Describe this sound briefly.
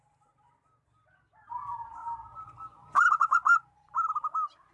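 Zebra doves (perkutut) cooing.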